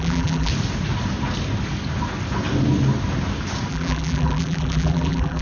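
Heavy rain drumming on a car's roof and windshield, heard from inside the cabin, with sharp taps of single drops over a steady patter. A low rumble of thunder swells about two and a half seconds in.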